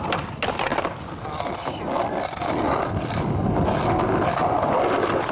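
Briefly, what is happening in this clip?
Skateboard sounds: wheels rolling loudly over concrete, broken by several sharp knocks of the board popping and landing.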